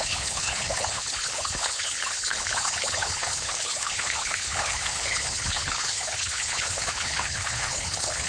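Ornamental garden fountain: water sprays from a spout atop the centrepiece and falls into the pool below, a steady splashing of many droplets.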